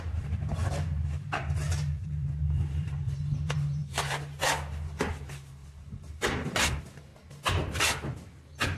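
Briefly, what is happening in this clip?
Steel mason's trowel scraping and scooping cement mortar in a metal pan and slapping it onto a brick wall: a string of separate scrapes and slaps at an uneven pace, a few of them longer.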